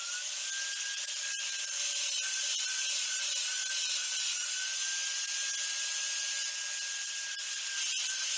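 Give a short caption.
Magnetic drill press drilling through an aluminium plate: a steady motor whine over the bit's cutting noise, the pitch dipping slightly at times under load.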